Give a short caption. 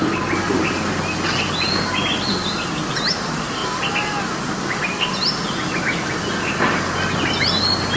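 Outdoor ambience of small birds chirping in short, quick calls.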